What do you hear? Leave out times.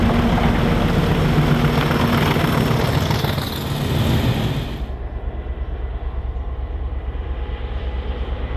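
Locomotive-hauled trains passing at speed one after another, the sound changing abruptly between passes: a loud rush of engine and wheels with an even clatter over the rail joints.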